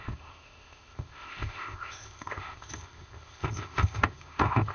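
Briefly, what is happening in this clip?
Plastic kayak on the water: a steady low wind-and-water rumble at the hull.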